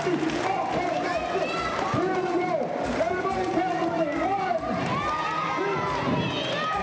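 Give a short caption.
A large crowd of children shouting and cheering together, many high voices overlapping with some long held calls.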